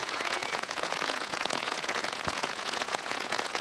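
Steady patter of rain, a dense crackling hiss made of many tiny drop ticks.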